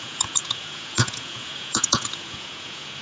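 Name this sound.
computer keyboard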